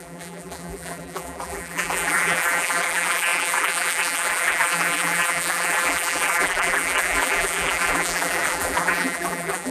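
Audience applauding, starting about two seconds in and dying away near the end.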